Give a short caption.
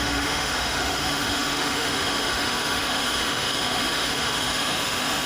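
CNC wood lathe running, spinning and cutting a wooden workpiece: a steady machine whine over a haze of cutting noise.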